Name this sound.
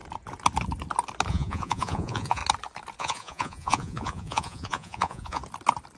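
horse hooves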